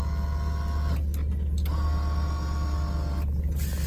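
A small electric motor in a 1998 Lexus LS400's cabin runs twice with a steady whir, about a second each with a short pause between, as a powered feature is worked from its switch.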